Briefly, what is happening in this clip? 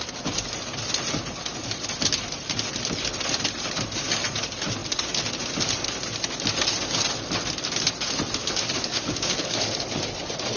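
Hail and heavy rain pelting the van, heard from inside the cab: a dense, steady clatter of countless small impacts over the hiss of the downpour.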